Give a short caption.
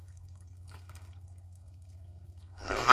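Cattle mooing: two short calls.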